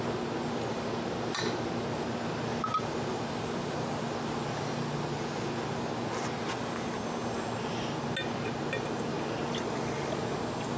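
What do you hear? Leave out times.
Glass mason jars and their metal lids clinking as they are handled and set down on a wooden board.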